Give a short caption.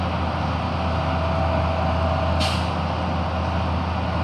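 Front-loading garbage truck's diesel engine running steadily, heard from a distance.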